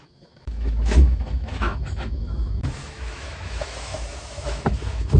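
Packaging being handled: a cardboard box and a styrofoam packing tray moved about, giving irregular rustling, scraping and small bumps after a brief near-silent start, with a sharper knock near the end.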